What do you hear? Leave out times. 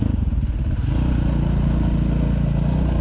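Dirt bike engine running under load on a rough trail, its pitch rising and falling repeatedly as the throttle opens and closes.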